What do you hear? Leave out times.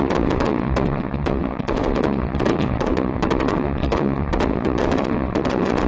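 Aerial firework shells bursting one after another in a professional display.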